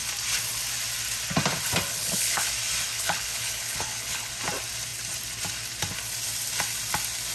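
Shrimp fried rice sizzling in a nonstick pan while a spatula stirs and folds it. Sharp taps and scrapes of the spatula on the pan come roughly every half second to second over the steady sizzle, the loudest a few quick knocks about one and a half to two seconds in.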